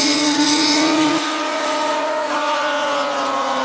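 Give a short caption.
Sport motorcycle engine held at high, steady revs through a wheelie.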